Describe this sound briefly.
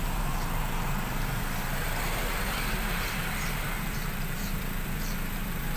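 Steady low hum of a car being driven slowly, engine and road noise heard from inside the cabin.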